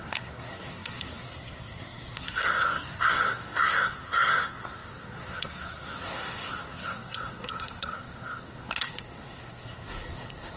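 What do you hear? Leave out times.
A bird calling.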